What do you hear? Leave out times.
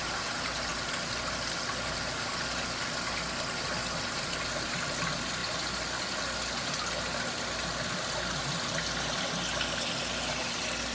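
Steady hum and rush of water from saltwater aquarium pumps and filtration, running without a break.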